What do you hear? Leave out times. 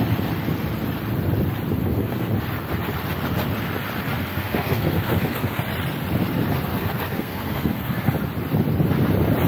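Wind rushing over the microphone of a camera held out the window of a slowly moving Jeep Wrangler, with the Jeep's road noise beneath it.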